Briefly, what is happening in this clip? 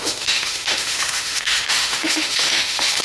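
A sheet of paper being folded and creased by hand: irregular crisp rustling and crinkling as the folds are pressed flat against a table.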